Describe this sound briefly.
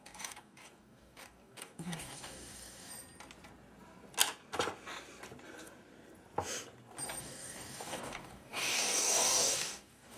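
A person snorting lines of cocaine off a table.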